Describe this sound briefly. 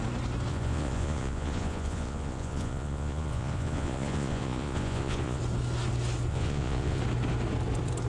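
Insulation blowing machine running, pushing loose-fill fiberglass through the hose.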